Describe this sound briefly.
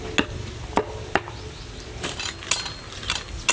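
Heavy meat cleaver chopping a raw goat leg on a wooden block, cutting through meat and bone.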